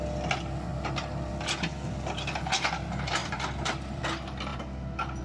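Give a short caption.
Hitachi tracked excavator's diesel engine running steadily under load as it works logs.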